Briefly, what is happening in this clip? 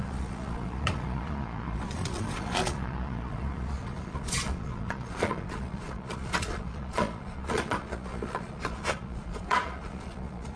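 Irregular clicks, taps and knocks of hands handling parts on a motorcycle's frame and side cover, over a steady low hum.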